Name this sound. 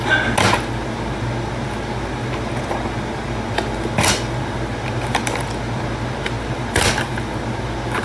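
water bottle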